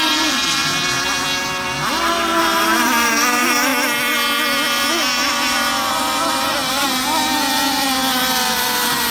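Several radio-controlled racing boats running at speed on a pond, their motors whining together at several pitches that waver up and down.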